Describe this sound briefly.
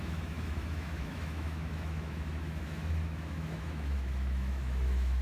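Motorboat engine running steadily on the river, with wind buffeting the microphone.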